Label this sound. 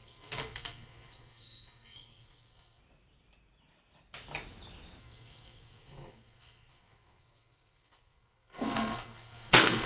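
gunshot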